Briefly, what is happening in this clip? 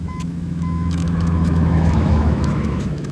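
Metal detector giving short beeps on one high tone at irregular intervals as it is swept over the ground.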